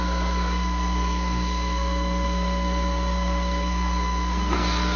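Steady electrical mains hum with a few faint constant whining tones above it, unchanging throughout, with a faint brief rustle near the end.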